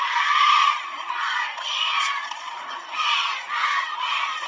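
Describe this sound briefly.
Junior cheerleading squad shouting a competition chant in unison, the words coming in short, steady rhythmic pulses. It is played back through a laptop's speakers and sounds thin, with no low end.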